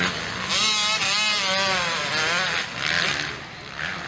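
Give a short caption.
Motocross dirt bike engines racing on the track, revving up and down through the corners.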